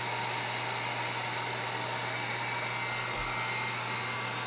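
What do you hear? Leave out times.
Handheld electric heat gun running steadily: a constant rush of blown air with a steady hum.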